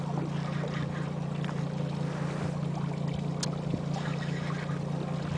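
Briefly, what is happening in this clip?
Boat's outboard motor running steadily, a low even hum under wind and water noise.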